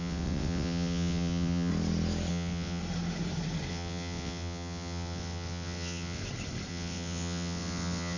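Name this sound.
engine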